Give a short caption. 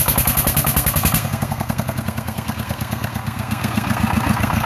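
Single-cylinder diesel engine of a Vietnamese công nông two-wheel-tractor vehicle chugging hard under load as it climbs a rocky hill, with a fast, even firing beat.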